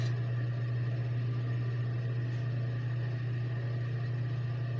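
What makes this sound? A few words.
bandsaw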